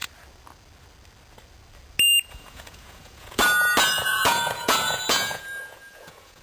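Pistol shots on steel plate targets, each hit followed by a bright metallic ring. One shot about one and a half seconds in, then a quick string of about five shots roughly two a second, the plates ringing at different pitches.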